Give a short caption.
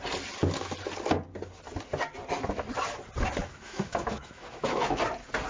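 Cardboard packaging box and a plastic-bagged network switch being handled on a table: scattered knocks.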